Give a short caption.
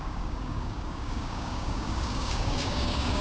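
Low wind rumble on the camcorder's built-in microphone.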